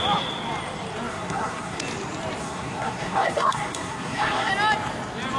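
Scattered, fairly distant voices calling out across an open-air youth football pitch, over a steady outdoor background hiss, with a few faint knocks.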